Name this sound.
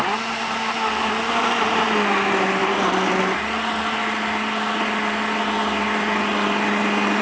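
blender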